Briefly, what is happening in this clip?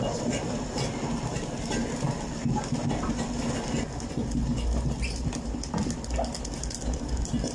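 A wooden spatula stirring and turning green vegetable leaves just scalded with hot water in a metal pot, with irregular light knocks and taps against the pot.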